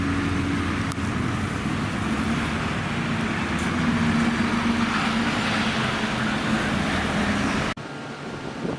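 Road traffic with a city bus's engine running close by, a steady engine hum over the tyre and traffic noise. It cuts off abruptly about seven and a half seconds in to a quieter wind-like hiss.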